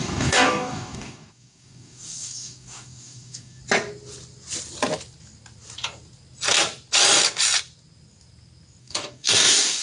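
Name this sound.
backhoe engine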